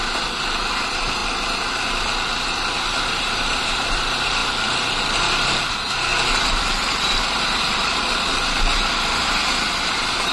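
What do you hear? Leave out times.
Motorcycle engine running steadily while riding slowly.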